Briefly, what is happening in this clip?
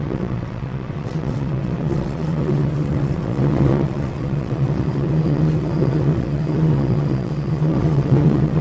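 Steady running noise of a JR West 227 series electric train, heard from inside its motor car KuMoHa 227-68: a continuous low rumble with a few sharp clacks.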